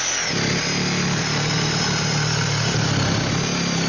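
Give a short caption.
Craftsman cordless reciprocating saw cutting through the side of a large electric motor's copper-wound stator.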